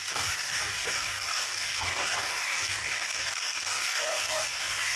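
Wooden spatula stirring and tossing noodles in a nonstick wok, scraping against the pan now and then, over a steady sizzle of frying.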